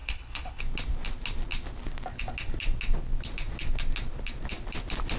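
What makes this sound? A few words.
paintbrush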